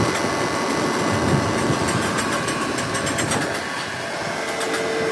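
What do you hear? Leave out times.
Cylinder head surfacing machine.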